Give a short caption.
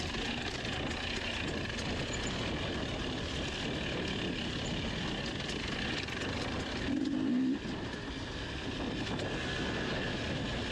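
Enduro motorcycle engine running hard, its pitch repeatedly rising and falling with the throttle.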